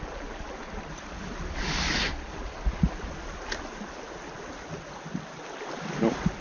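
Low wind rumble on the microphone by a small creek, with a short rush of noise about one and a half seconds in and a few light knocks.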